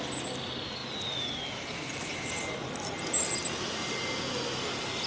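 Steady outdoor background noise with faint, indistinct voices. A thin whine falls in pitch about half a second in, and a steady high tone comes and goes in the second half.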